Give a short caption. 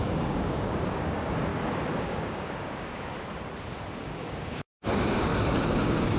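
Ocean surf breaking and washing up a sandy beach, with some wind on the microphone.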